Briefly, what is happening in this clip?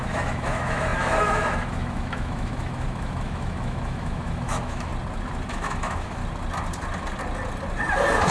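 Diesel engines of a crawler excavator and a loaded dump truck running steadily.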